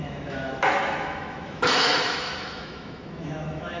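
Metal parts of a dry-cut metal saw knocking together as the motor head and its two-piece blade guard are moved by hand: two clanks about a second apart, the second louder, each leaving a ringing tail that fades away.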